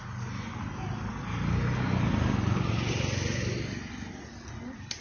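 A motor vehicle passing by, its engine and road noise rising to a peak about two to three seconds in and then fading away. A single sharp click near the end.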